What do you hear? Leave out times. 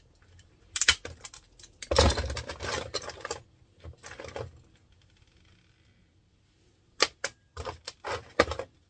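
Small plastic and brass parts clicking and clattering as electrical plugs and fittings are pried and snipped apart with pliers and side cutters, with three louder stretches of rattling.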